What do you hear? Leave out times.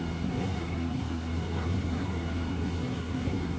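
Steady drone of a US Coast Guard aircraft's engines heard inside the cockpit: a deep hum with several steady whining tones over it, unchanging throughout.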